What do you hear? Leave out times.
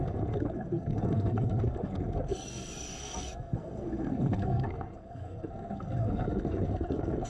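Scuba regulator breathing heard underwater.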